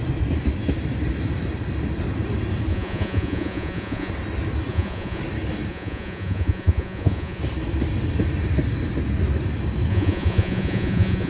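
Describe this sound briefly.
A freight train of empty ethanol tank cars passes close by, its steel wheels rumbling steadily on the rails, with occasional knocks and clacks from wheels and couplers.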